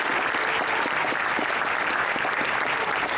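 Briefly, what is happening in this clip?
Crowd of spectators applauding, a steady mass of hand claps.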